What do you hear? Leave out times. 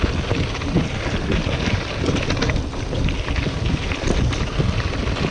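Wind buffeting the microphone of a camera on a single-speed Specialized Crave SL hardtail mountain bike riding fast down a dirt trail, with the tyres running over dirt and rocks and many small knocks and rattles from the bike.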